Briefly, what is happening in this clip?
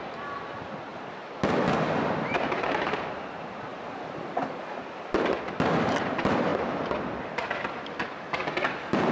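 Aerial fireworks display: shells and comets launching and bursting in a rapid run of sharp bangs, with crackling stars between them.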